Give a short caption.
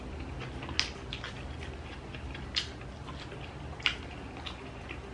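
Close-miked eating sounds of people eating grilled meat and rice by hand: soft chewing and mouth smacks, with three sharp, brief wet clicks spread through, over a low steady hum.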